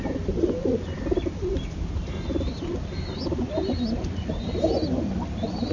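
Domestic pigeons cooing continuously, low wavering coos overlapping one another. From about two seconds in, faint short high chirps of small birds sound over them.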